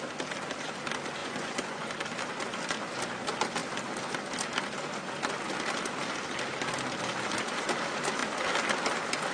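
Steady rain falling: an even hiss with many small drop ticks.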